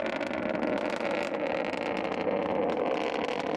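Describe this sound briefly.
Long March 4B rocket's first-stage engines firing through liftoff and ascent: a steady, loud rushing noise that continues as the rocket climbs away.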